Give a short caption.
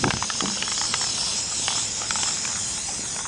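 Aerosol can of tractor and implement spray enamel hissing as paint is sprayed onto a tractor hood. It sprays steadily for most of the time.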